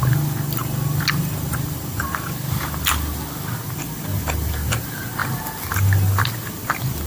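A person chewing a mouthful of sate kojek close to the microphone, with many small wet mouth clicks scattered through.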